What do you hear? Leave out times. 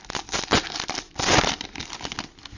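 Baseball card pack wrappers being torn open and crinkled by hand, in irregular bursts of crinkling and tearing with short pauses between.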